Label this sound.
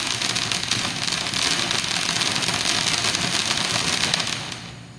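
firework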